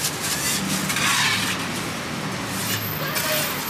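Food frying in a wok at a street-food stall: a burst of hissing sizzle about a second in, over a steady low hum.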